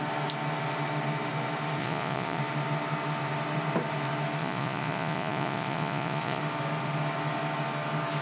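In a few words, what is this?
machine hum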